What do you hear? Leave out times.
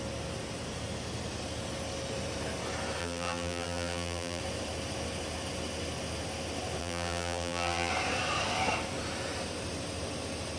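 Milltronics RH-19 CNC vertical machining center running.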